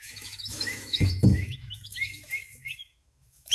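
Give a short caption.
Chicks peeping: many short, high, falling peeps in quick runs.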